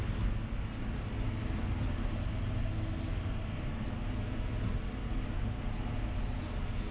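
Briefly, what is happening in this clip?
John Deere 6175R tractor's six-cylinder diesel engine running steadily under load, heard from inside the cab as the tractor drives across the field.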